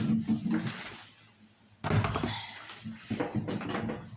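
Kitchen handling sounds: a brief hiss at the start, a thunk about two seconds in, then a run of light, irregular knocks and clatter.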